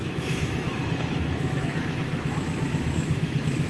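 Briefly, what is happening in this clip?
Diesel locomotive engine running as it hauls a container freight train toward the listener, growing gradually louder.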